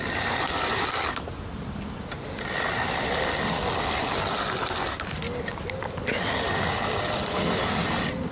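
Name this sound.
fishing reel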